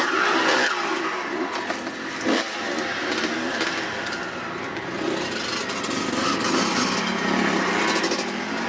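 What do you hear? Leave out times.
Dirt bike engine revving up and down as it is ridden along a trail, heard from on the bike, with a steady rush of wind.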